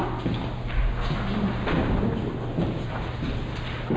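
Scattered light knocks and shuffling as people move about a meeting room during a handover between speakers, over a faint steady low hum.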